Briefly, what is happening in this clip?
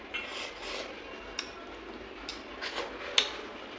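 Close-miked eating sounds: chewing with wet lip smacks and sharp mouth clicks as fish and rice are eaten by hand.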